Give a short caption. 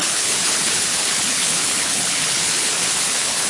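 Waterfall rushing: a steady, even hiss with no breaks.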